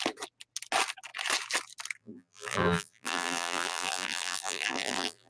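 Foil wrapper of a blind-box mystery mini toy being torn open and crinkled by hand, in short crackles. There is a sharper crack about two and a half seconds in, then denser continuous crinkling until near the end.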